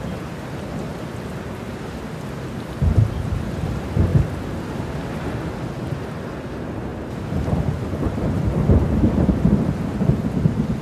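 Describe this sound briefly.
Steady rain with thunder rumbling several times.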